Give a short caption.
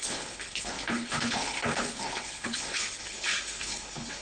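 Eggs sizzling as they fry in a nonstick frying pan, with a metal spoon scraping and tapping against the pan many times at irregular intervals.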